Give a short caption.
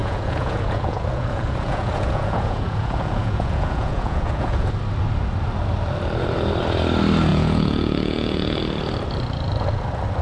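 Small motorcycle engine running steadily while riding a rough track, with wind on the microphone.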